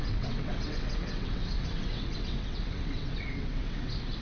泉州厝公園, Houli Dist., Taichung City - small Park
small Park, traffic sound, A group of workers sleep in the park, Birds sound, Binaural recordings, Sony PCM D100+ Soundman OKM II